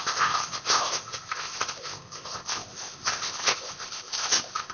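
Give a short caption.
Brown wrapping paper and plastic packing tape being cut with scissors and torn off a parcel: irregular crinkling, rustling and ripping.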